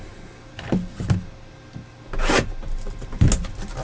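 Cardboard trading-card boxes handled and moved on a tabletop: a few light knocks, a brushing rub about two and a half seconds in, and a sharper knock about a second later as a box is set down.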